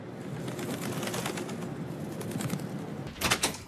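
Pigeon cooing over a steady outdoor background hiss. Near the end it gives way to quieter indoor room tone broken by two short sharp knocks.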